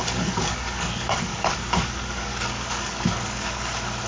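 Half-cooked chicken breast pieces sizzling in a nonstick frying pan as a wooden spatula stirs them, with a few light knocks and scrapes of the spatula against the pan.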